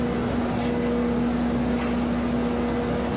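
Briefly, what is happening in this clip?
Bobcat compact track loader's diesel engine running steadily at working revs with a constant hum as the machine lifts and places hay bales.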